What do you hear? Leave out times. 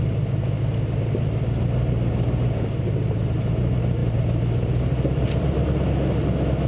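A 2006 Nissan Titan's V8 engine running steadily as the truck drives down a rough, rocky mountain track.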